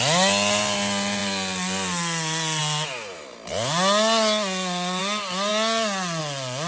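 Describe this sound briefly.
Two-stroke gasoline chainsaw cutting into the base of a fir trunk, its engine pitch repeatedly dipping under load and rising again as the bar bites and eases.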